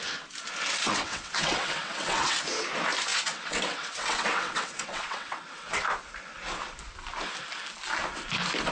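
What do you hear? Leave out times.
Footsteps crunching irregularly on gravel and rubble, with scuffs and knocks, inside a concrete tunnel.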